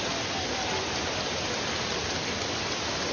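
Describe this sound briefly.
Shallow mountain stream rushing over rocks: a steady wash of running water.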